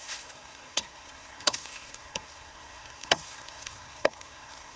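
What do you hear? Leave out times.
Unsharpened CRKT Ma-Chete blade of 1075 steel chopping into a dead log.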